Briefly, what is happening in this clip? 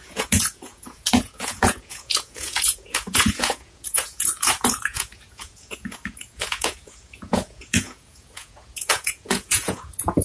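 A person chewing and crunching a mouthful of pecel (peanut-sauced vegetables with noodles), in short irregular crunches. Scattered light clicks come from a metal spoon and fork against a plastic bowl.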